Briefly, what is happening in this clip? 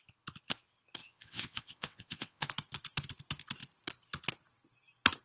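Typing on a computer keyboard: a quick, irregular run of keystrokes.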